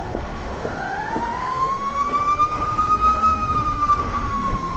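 A faint siren wailing in one slow sweep of pitch, climbing for about three seconds and then gliding back down.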